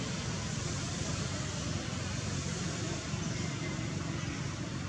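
Steady outdoor background noise: a low, flickering rumble under an even hiss, with no animal calls standing out.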